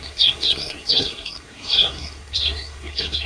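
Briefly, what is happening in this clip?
Common babbler nestlings begging.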